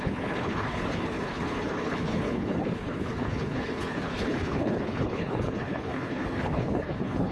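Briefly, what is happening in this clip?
Ascensor da Glória funicular car rolling on its rails as it slides in to the lower station, a steady rolling noise mixed with street hubbub.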